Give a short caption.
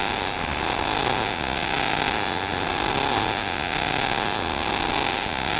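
ESAB Rebel 235 MIG welding arc in sMIG mode, burning steadily as wire feeds at 230 inches per minute, at about 112 amps and 18 volts, on an uphill fill pass in a groove joint. The arc runs even and unbroken, "beyond smooth".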